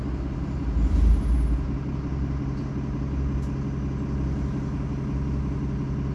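Diesel engine of an ADL Enviro 300 single-deck bus running steadily with a low hum, heard from inside the passenger saloon. Near the end the engine note suddenly rises and gets louder.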